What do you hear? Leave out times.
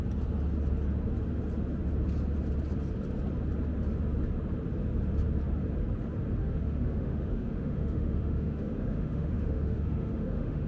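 Steady cabin noise inside a jet airliner in flight: a deep, even rumble of the engines and airflow, with a faint steady tone above it.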